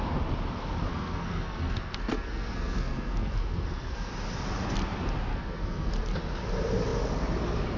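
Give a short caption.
Steady road traffic noise with a strong low rumble, heard from a bicycle riding along a city cycle route.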